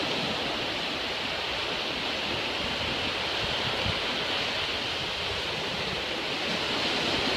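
Surf on a sandy beach: a steady hiss of small waves breaking and washing up the sand, swelling a little near the end.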